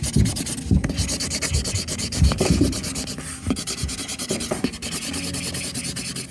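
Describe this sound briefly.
Felt-tip marker scribbling fast back and forth on cardboard, colouring in a checkerboard square.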